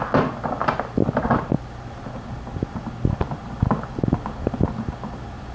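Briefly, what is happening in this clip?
A kitten rummaging in a cloth tote bag, rustling the plastic bags inside and knocking against the cans and box in it.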